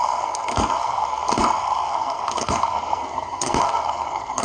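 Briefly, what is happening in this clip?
Miniature brass single-cylinder four-stroke petrol model engine running slowly and evenly.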